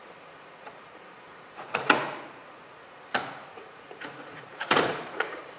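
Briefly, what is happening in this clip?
Clicks and knocks of a DVD drive being unlatched and lifted out of a Dell desktop's drive bay.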